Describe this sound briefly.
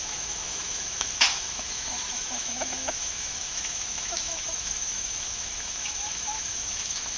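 Young black hens clucking softly now and then while foraging, over a faint steady high-pitched hiss. A few sharp clicks come through.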